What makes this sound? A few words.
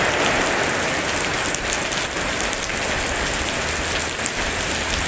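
rain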